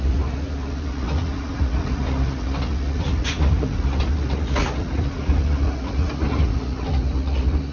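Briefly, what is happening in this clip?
A low rumble as a room shakes in an earthquake, with scattered creaks and clicks from its fittings over a steady hum.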